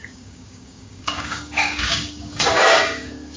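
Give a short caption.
A child chewing a soft almond-flour cookie, heard as quiet scattered mouth clicks and small chewing noises.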